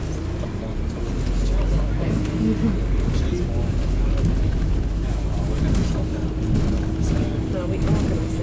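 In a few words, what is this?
bus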